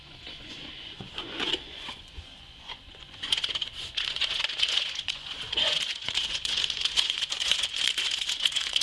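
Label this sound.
plastic bag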